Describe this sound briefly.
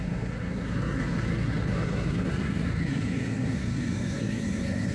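Engine of a commercial stand-on lawn mower running steadily and loudly.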